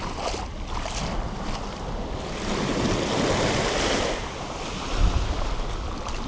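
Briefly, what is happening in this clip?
Sea waves breaking and washing ashore in irregular swells.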